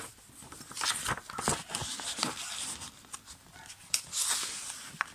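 Sheet of A5 copy paper being folded and creased by hand on a tabletop: irregular short paper crackles, with a few longer swishes as fingers press and run along the folds.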